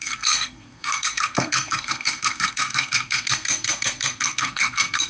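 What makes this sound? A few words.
spoon stirring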